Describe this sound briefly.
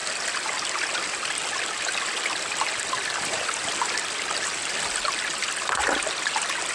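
Small forest stream trickling and babbling steadily.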